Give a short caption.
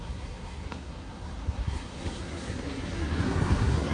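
A van driving past close by on the street.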